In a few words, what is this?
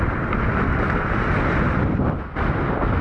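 wind noise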